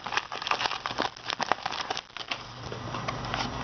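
Foil wrapper of a Pokémon trading card booster pack crinkling as it is handled and opened. The crinkling is densest for the first two and a half seconds, then dies down to a few small ticks.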